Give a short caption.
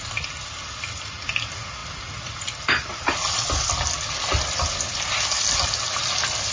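Sliced red onions frying in a cup of hot oil in a pot, stirred with a spatula as they are browned.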